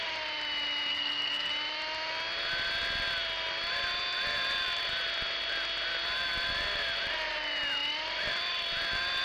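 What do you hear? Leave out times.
MJX F45 RC helicopter in flight: the electric motor and rotor give a steady high whine.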